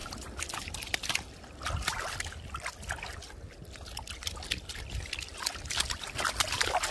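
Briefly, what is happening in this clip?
Mandarin fish and other freshly caught fish flopping and splashing in shallow, slushy water among broken ice.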